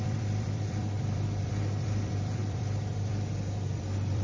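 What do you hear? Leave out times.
A tractor engine running steadily with a low hum.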